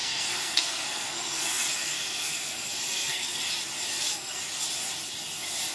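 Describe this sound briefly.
Railway track-maintenance machinery running at the trackside: a steady, hissing rush that starts suddenly and stops suddenly.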